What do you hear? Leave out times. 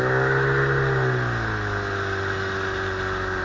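Outboard motor driving an inflatable boat, running steadily.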